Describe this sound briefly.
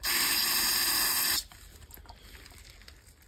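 Aerosol carburetor cleaner sprayed through its extension straw into the ports of a weed eater carburetor, flushing out gunk.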